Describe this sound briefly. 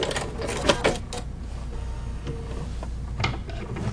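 Domestic sewing machine running fast as it stitches.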